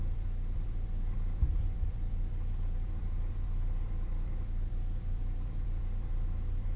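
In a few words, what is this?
hum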